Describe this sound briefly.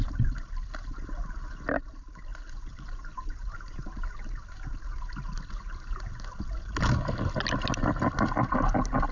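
Underwater sound through a camera's waterproof housing: a low wash of water, a lone click.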